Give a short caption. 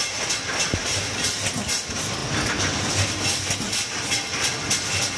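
Automatic metal broom-handle assembly machine running: a dense, steady clatter of metal tubes and mechanisms, with a constant high hiss over it.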